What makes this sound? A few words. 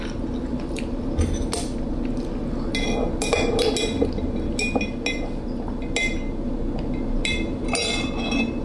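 cutlery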